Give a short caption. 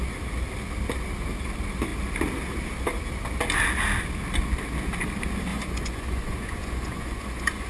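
Open-water boat ambience: a steady low rumble of wind on the microphone.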